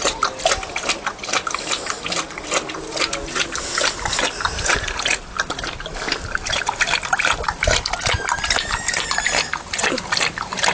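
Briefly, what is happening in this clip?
Rottweiler lapping water from a plastic paddling pool: a steady run of quick wet laps and slurps.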